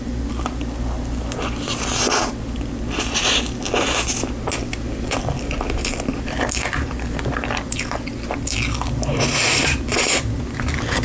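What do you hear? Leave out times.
Close-miked eating of Choco Pie dipped in whipped cream.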